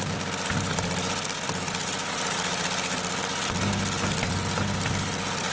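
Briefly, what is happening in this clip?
Rolls-Royce Merlin V12 aero engine, as fitted to the Hawker Hurricane, running at low revs on a display stand.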